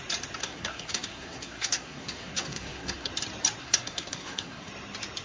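Irregular metallic clicks and clinks of hand tools, a ratchet wrench and spanners, working on the fittings of a six-cylinder diesel engine, over a faint low hum.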